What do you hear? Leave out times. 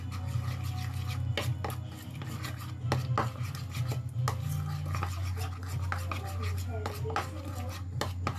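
A spoon stirring thick flour batter with spring onions in a ceramic bowl, scraping and knocking irregularly against the bowl, with a few sharper clacks. A steady low hum runs underneath.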